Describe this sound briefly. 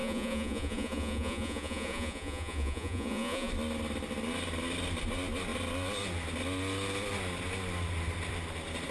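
Dirt bike engine revving up and down as the throttle opens and closes on a rough trail.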